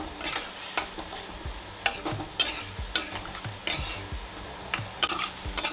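A nylon spatula scraping and stirring mango pieces in a spice paste in a non-stick kadai, while the mixture sizzles as it fries down (the masala being sautéed). The scrapes are irregular, about one or two a second, over a steady sizzle.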